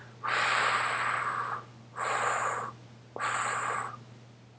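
A man breathing loudly and heavily, four long noisy breaths in a row, the first the longest.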